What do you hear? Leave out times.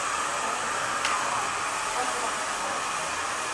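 A steady, even hiss of rushing air.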